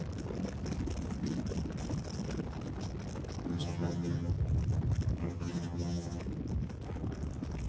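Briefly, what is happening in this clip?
Yamaha Gladiator 125 cc single-cylinder motorcycle on the move: steady engine drone and wind rushing over the microphone, with continual light rattling from the bike.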